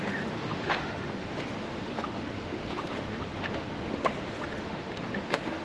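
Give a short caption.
Kayak paddling: water dripping and splashing off the paddle blades over a steady wash of lapping water.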